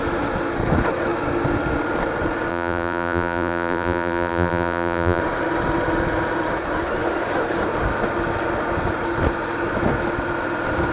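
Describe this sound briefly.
Cruiser motorcycle engine running steadily at road speed, with wind buffeting the microphone.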